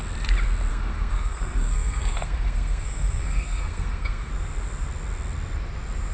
美崙溪, Hualien City - Next to River
Next to River, Environmental sounds
Binaural recordings
Zoom H4n+ Soundman OKM II
Hualian City, Hualien County, Taiwan, February 2014